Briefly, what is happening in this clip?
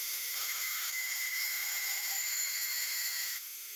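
Angle grinder with a thin green disc running and cutting radial grooves into a brass disc clamped in a vise, the grinding hiss rising and falling as the disc bites in and eases off.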